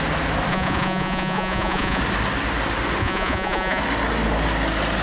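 Steady road traffic noise: a continuous hiss with a low engine rumble that grows heavier about halfway through.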